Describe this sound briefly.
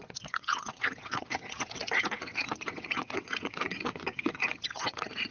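Close-miked wet chewing of saucy black-bean instant noodles (jjapaghetti) with shrimp and octopus.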